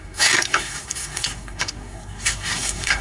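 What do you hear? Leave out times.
A few sharp knocks and clinks as a round metal tray with a knife and a wooden spatula on it is picked up and handled.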